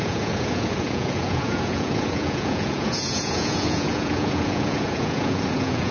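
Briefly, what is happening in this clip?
Diesel engines of tour coaches running in slow, queued traffic. Air brakes hiss.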